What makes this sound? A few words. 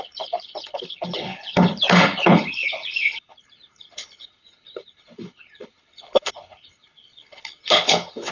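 chicken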